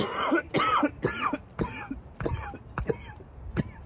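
A man's coughing fit: a string of about a dozen harsh coughs, loudest in the first second and then weaker and more spaced out.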